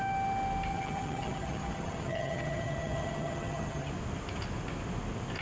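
Public-address attention chime: two descending notes, a higher ding then a lower dong, each ringing out and fading over about two seconds. A short sharp click near the end.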